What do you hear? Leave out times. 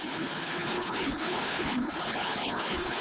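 Vitamix blender motor running at high speed, blending pineapple rinds, orange peels and fruit cores into a thick sludge; its pitch wavers as chunks load the blades and a tamper pushes them down.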